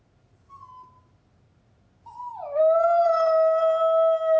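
Miniature poodle puppy left home alone, crying out in distress: a short, high whine about a second in, then a long howl that slides down in pitch at the start and then holds steady.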